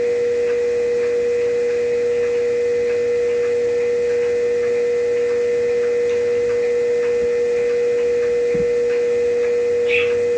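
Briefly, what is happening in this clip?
A steady pure tone at one unchanging pitch.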